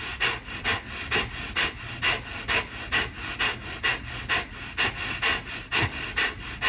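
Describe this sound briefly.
Kapalbhati breathing.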